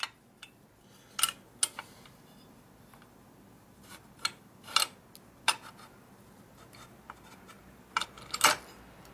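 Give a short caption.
Scattered metallic clinks and knocks of a steel shift rail and shift forks being worked into a T5 transmission's aluminum shift cover.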